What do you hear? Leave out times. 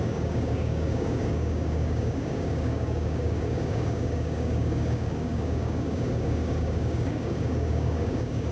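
Passenger ferry under way: its engines give a steady low drone, with a constant rushing noise over it.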